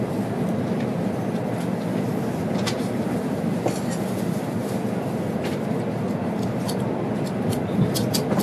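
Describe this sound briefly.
Cabin noise inside an N700 Series Shinkansen car rolling slowly into its terminal platform: a steady rumble of wheels on rail with scattered clicks over the points.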